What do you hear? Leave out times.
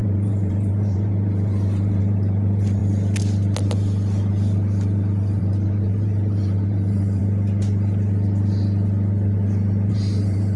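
Freight train of open wagons hauled by a VL80T electric locomotive rolling steadily past: a constant low hum with a few sharp clicks and clacks from the wheels and wagons.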